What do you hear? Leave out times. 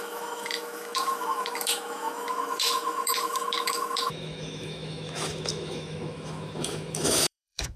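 Scattered clinks and taps of a utensil against a ceramic bowl as instant noodles are tossed.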